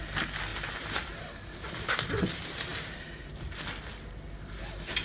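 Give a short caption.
Clear plastic cling film crinkling and rustling softly as a damp roll of wool top is rolled and pressed on it.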